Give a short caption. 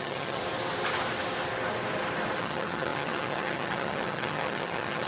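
Automated hot-forging line machinery running with a steady hum and a constant tone.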